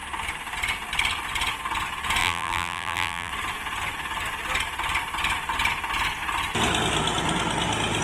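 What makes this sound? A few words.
toy tractor motor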